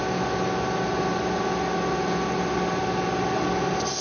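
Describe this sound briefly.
SCHAUDT E450U1000 cylindrical grinder running, its motors and hydraulics giving a steady hum.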